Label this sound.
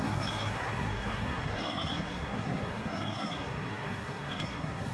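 traffic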